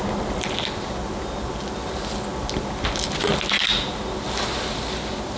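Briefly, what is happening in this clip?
A chef's knife cutting a block of cold butter into cubes on a wooden cutting board, with soft cuts and light knocks of the blade on the board.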